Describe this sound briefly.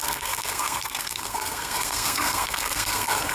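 Dishwasher running, heard from inside the wash tub: water spraying and splashing steadily, with a constant hum underneath.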